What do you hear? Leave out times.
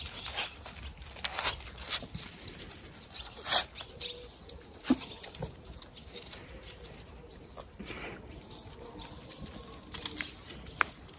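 Paws scuffling and crunching on loose gravel as puppies and a cat play-fight: soft, irregular clicks and scrapes of stones, fairly quiet.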